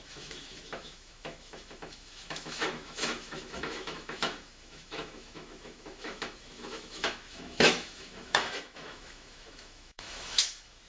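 Handling noise of a Gamo Gun Buddy rifle sling being shortened: the strap rubbing and sliding through its plastic adjuster, with scattered clicks and light knocks against the tabletop, a few sharper knocks in the second half.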